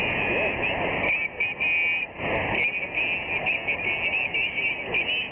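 Kenwood TS-590 receiver audio on the 40-metre band in lower sideband: loud band noise with garbled, overlapping sideband voices and whistling tones from interfering stations.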